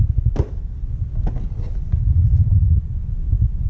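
A steady low rumble, with a few light clicks and crinkles of plastic blister-pack toy packaging being handled and set down.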